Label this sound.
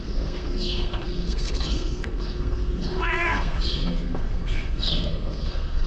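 kitten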